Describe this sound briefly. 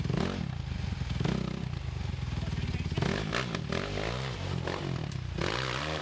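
Dirt bike engine running at low revs with short blips of the throttle.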